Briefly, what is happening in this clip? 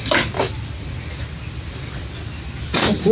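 Goat in a slatted bamboo pen: scattered light knocks and clicks.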